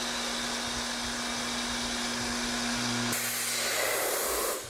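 Grass EcoPress P hinge boring machine running a boring cycle: the boring motor hums steadily under a loud rush of air and drilling noise as the head drives the bits down into the wooden workpiece. The sound shifts a little past three seconds and dies away near the end as the cycle finishes.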